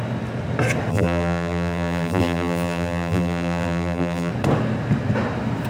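Sharp knocks of a knife and raw strip loin on a plastic cutting board during butchering, about five separate knocks with the loudest about two-thirds of the way in, over a steady low hum.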